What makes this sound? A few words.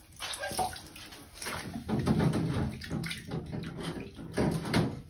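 bathtub water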